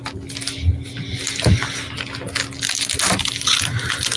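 Foil wrapper of a baseball trading-card pack being crinkled and torn open: scattered crackles and ticks, thickening into a dense crinkle in the last second and a half.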